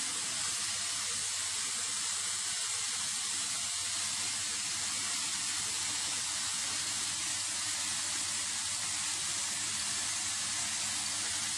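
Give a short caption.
A steady, loud hiss that holds even throughout, with no rhythm of strokes or distinct knocks.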